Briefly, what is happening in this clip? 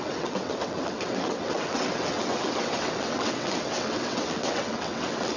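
Narrow-gauge train running, heard from an open coach door: wheels clattering over the rail joints with a dense run of clicks and the coach rattling.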